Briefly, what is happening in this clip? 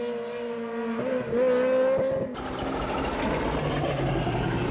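Rally cars at competition speed in three short cuts, engines revving hard through bends, the pitch repeatedly climbing and dropping with gear changes and throttle lifts.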